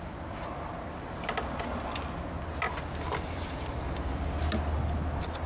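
A few sharp plastic clicks as the electrical plug is pushed onto a new camshaft position sensor and clips into place.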